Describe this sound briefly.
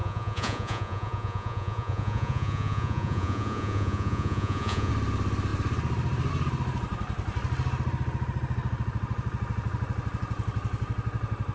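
Royal Enfield motorcycle engine running steadily while being ridden.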